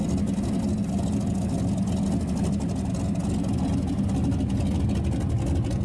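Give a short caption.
Custom hot-rod station wagon's engine running as the car rolls slowly across grass, with a loud, deep exhaust note and a choppy pulse.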